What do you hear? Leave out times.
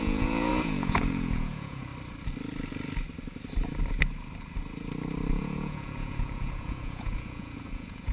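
A four-stroke single-cylinder dirt bike engine, heard close up while riding, revving up and dropping back again and again over a rough trail. Scattered clatters and knocks come through as the bike goes over the bumps.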